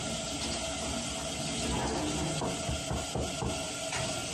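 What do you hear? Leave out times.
Hands working with food and a metal cooking pot: scattered light clicks and knocks of the pot and utensils, with soft handling noises in between, over a faint steady background hum.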